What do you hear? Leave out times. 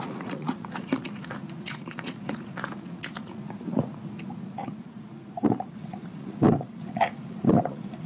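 Close-miked mouth sounds: wet chewing and lip smacking with many small clicks.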